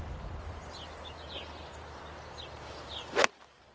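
Golf iron, a six-iron, striking a ball off fairway turf: one sharp crack about three and a half seconds in, over wind rumbling on the microphone.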